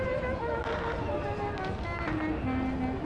Christmas eve 2007 in main Square of Cusco Perú. BY ACM
Cuzco, Peru, 24 December 2007, ~21:00